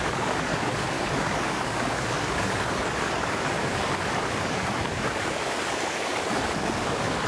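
Shallow, fast-flowing river rushing over stones close by: a loud, steady rush of water.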